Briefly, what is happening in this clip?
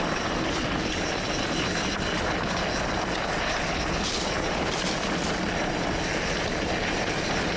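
Steady wind rushing over the action camera's microphone, mixed with the rolling rumble of an electric mountain bike's tyres on a dirt and stone trail.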